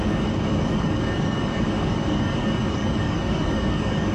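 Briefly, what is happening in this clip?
Steady machine drone with a constant high whine, unchanging throughout.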